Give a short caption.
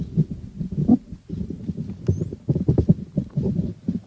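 Low rumbling.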